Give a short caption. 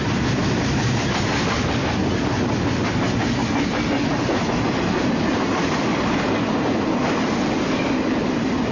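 BNSF intermodal freight train's double-stack well cars and trailer flatcars rolling past close by: steel wheels running on the rails with a loud, steady noise.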